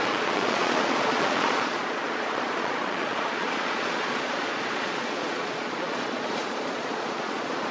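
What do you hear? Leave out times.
Ocean surf washing onto a beach: a steady rushing of waves that swells and eases.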